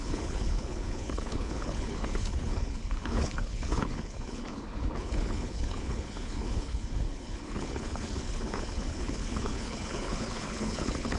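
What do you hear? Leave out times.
A mountain bike ridden fast down a trail.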